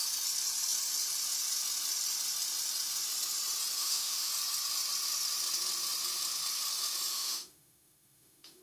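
Aerosol smoke-detector test spray hissing in one long continuous burst at a smoke detector, cutting off sharply about seven seconds in. The detector gives no alarm in response.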